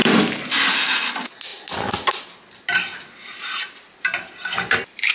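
Kitchen prep sounds: rustle and clatter as bread goes into a toaster oven, then a butter knife scraping across a ceramic-coated frying pan, and a few sharp cracks near the end as eggs are cracked on the pan.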